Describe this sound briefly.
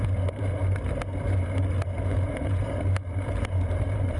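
Wind and road vibration picked up by a GoPro Hero 2 mounted on a moving bicycle's seat post: a loud, steady low drone with no breaks.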